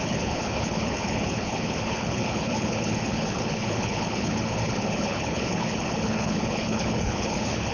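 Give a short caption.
A machine running steadily: an even, unbroken drone with a low hum.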